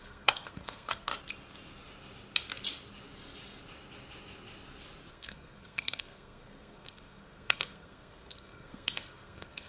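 Scattered light clicks and taps of a spoon against a bowl and pan, about a dozen over the stretch, as yogurt is scooped out onto cubed paneer and capsicum.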